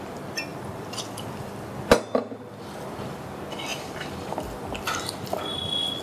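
Hands mixing wheat flour and water into dough in a wooden bowl, with a scattering of small clinks and knocks; the loudest is a sharp knock about two seconds in, and more small clicks come together a little later.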